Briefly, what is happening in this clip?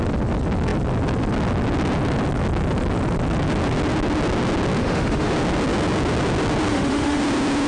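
Engine of a vehicle running at speed alongside the racing horses.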